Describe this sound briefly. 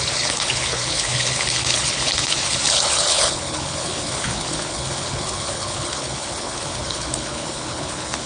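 Chopped red onions sizzling in hot oil in a metal pot, with a spoon stirring and clicking against the pot.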